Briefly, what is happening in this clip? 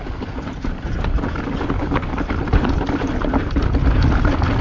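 Mountain bike riding over rough singletrack, heard from a bike- or rider-mounted action camera: a constant heavy rumble of wind and trail noise on the microphone, with frequent sharp clicks and rattles from the bike over the ground.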